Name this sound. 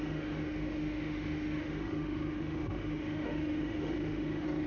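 engine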